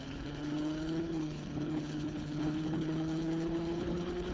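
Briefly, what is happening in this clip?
Rotax 125 Junior Max two-stroke single-cylinder kart engine at racing speed.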